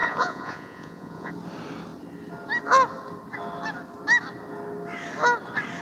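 A flock of geese honking: repeated short honks, several overlapping, with the loudest about two and a half seconds in.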